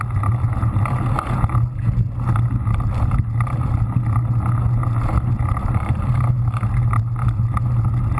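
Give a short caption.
Cyclocross bike racing over a dirt and sand course, heard through the bike's onboard camera: a steady low rumble of wind and tyres, with frequent small knocks and rattles from the bumps.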